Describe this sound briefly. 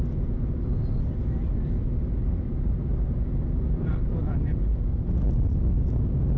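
Steady road and engine noise inside a car's cabin cruising at highway speed.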